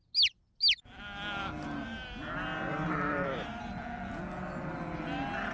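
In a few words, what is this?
animal calls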